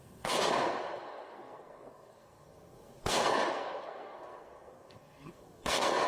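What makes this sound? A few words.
pistol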